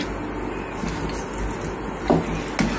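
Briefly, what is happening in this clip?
A spatula stirring a watery mix of minced beef, bones and chopped vegetables in a wok, with wet squelching and occasional light knocks against the pan.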